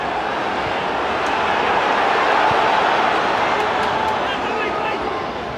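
Football stadium crowd noise: many voices at once, growing louder towards the middle and easing off near the end.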